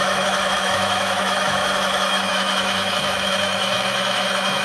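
Small electric oil suction pump running steadily, drawing engine oil out through the dipstick tube. It makes a loud, even motor hum and whine.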